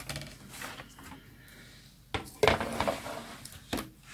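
Clear plastic cutting plates of a die-cutting machine being handled and lifted apart, with a few knocks and a short clatter of hard plastic a little after halfway and another knock near the end.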